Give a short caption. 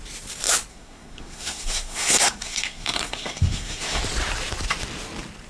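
Packaging handling: a few sharp scrapes and clicks.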